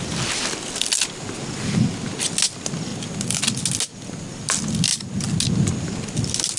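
Dry firewood sticks being snapped and handled by hand: a string of sharp, irregular cracks with rustling and scraping of wood between them.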